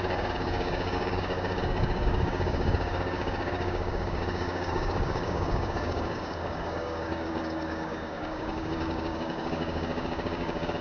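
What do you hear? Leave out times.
Steady rolling road noise of fast travel down an asphalt lane.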